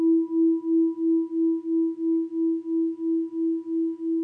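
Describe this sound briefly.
Singing bowl ringing with a steady wavering pulse and slowly fading.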